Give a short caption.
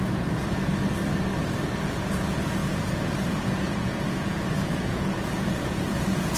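Steady low background hum.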